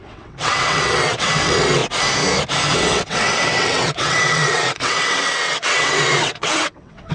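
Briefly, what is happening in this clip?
Light knocks and clicks of MDF panels being handled on speaker boxes.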